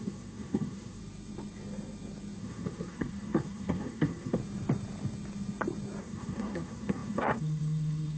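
Over a dozen light, irregular knocks and taps as a thin stick is worked and fixed into the ground, over a steady low electrical hum on the recording.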